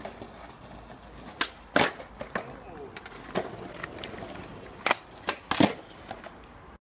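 Skateboard rolling over brick paving, with a series of sharp clacks as the board's tail and wheels hit the ground during trick attempts; the loudest clack comes about two seconds in and two come close together near the end. The sound cuts off abruptly about seven seconds in.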